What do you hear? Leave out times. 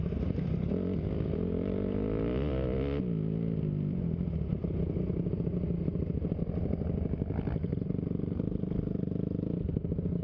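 Honda CRF450 dirt bike's single-cylinder four-stroke engine heard up close from onboard while riding, the revs climbing and dropping again and again with the throttle.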